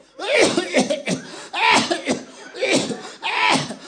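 A man giving a series of about four loud, exaggerated fake coughs into a handheld microphone, each with a falling pitch, staged as a coded cough signal for multiple-choice exam answers.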